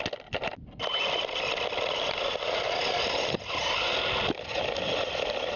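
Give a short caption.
RC car driving over loose wood chips, heard from on board: a dense, steady rushing crunch of tyres and chassis scraping through the chips, with motor noise.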